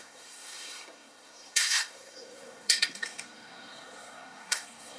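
Sharp metal clinks and clatters of a hex key and steel parts against the mini lathe's steel carriage as the lock strip's cap head screws are tightened from underneath. The loudest clink comes about two seconds in, a short cluster follows a second later, and one more comes near the end.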